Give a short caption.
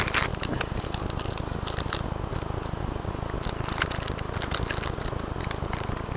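A steady low rumble with scattered crackles and clicks in short clusters.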